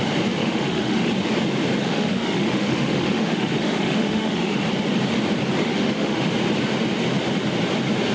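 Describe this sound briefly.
Steady, loud in-flight cabin noise of a C-130 Hercules, its Allison T56 turboprop engines running with a strong low propeller hum.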